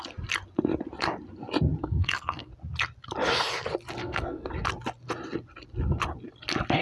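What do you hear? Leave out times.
Close-up chewing and biting into crispy fried chicken: many sharp, irregular crunches of the fried breading between wetter chewing.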